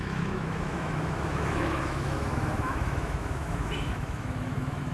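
Street traffic dominated by motorbike engines: a steady, dense low rumble of motorcycles and other vehicles passing. A brief high chirp comes about four seconds in.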